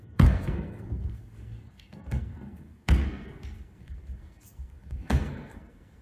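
Bare feet and body landing on a studio floor during flips and acrobatic moves: three heavy thuds two to three seconds apart with a lighter one between, each echoing in the large empty room.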